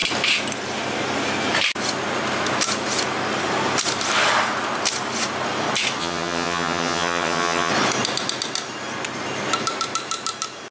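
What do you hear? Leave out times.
Steel wrench clinking and knocking against metal as the oil pump and its pickup strainer are unbolted and lifted off the underside of an engine block, over a steady background noise.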